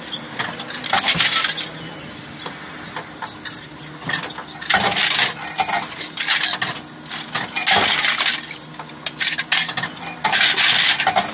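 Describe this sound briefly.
Empty bottles and cans clinking and rattling as they are pulled from bags in a shopping cart and fed one at a time into Envipco reverse vending machines, with a steady low hum from the machines.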